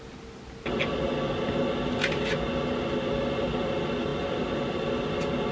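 A steady machine hum, like a fan or heater running, starts suddenly about a second in and holds evenly. A few light clicks come over it.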